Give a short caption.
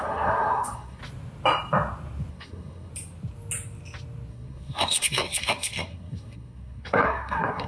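Close-up handling sounds of packaging and a jar of dry soil-enhancer pellets.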